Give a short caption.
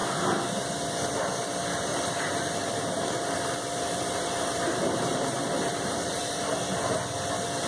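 Stihl RE 109 electric pressure washer running steadily, its motor-driven pump making a constant hum while the high-pressure jet hisses onto a car.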